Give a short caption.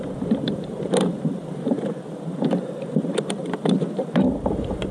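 Scattered sharp clicks and knocks from a fishing rod and reel being worked aboard a kayak during a fight with a big catfish.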